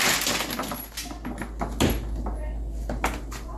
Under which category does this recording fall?
Sound effects > Objects / House appliances